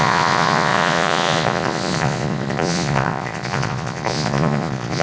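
Gas flame jets of a man-made volcano show firing in a loud, whooshing rush. A strong surge comes right at the start, then shorter surges follow.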